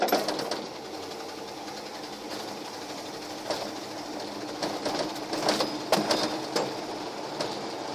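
Small-block V8 of a 1988 one-ton pickup running as the truck pulls away in first gear, heard from inside the cab, on a cold engine. A steady drone is broken by repeated clattering and knocking from the body and cab over a rough ride.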